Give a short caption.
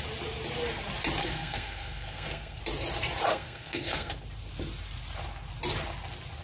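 A steel spatula stirring potato and green-vegetable curry in a kadhai, scraping and knocking against the pan several times over a steady sizzle of frying.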